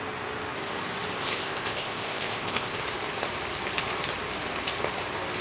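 Breadcrumb-coated egg finger deep-frying in hot oil: a steady sizzle full of quick popping crackles, getting busier about two seconds in.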